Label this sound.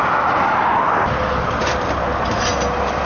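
traffic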